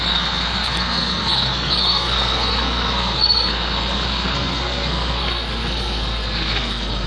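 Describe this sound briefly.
Engine of a heavy earth-moving machine running steadily, a low rumble under a constant hum, with short high chirps over it.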